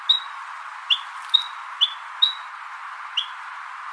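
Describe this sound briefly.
Dark-capped yellow warbler calling.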